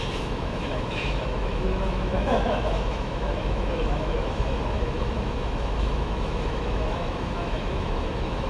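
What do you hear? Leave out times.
Busy pit-garage ambience: a steady low rumble and hubbub with people talking in the background.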